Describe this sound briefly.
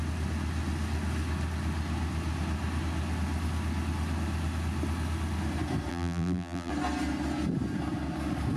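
Diesel engine of a LiuGong motor grader running steadily under load with a deep drone.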